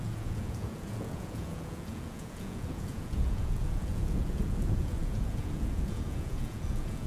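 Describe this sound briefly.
Steady rain with rolling thunder.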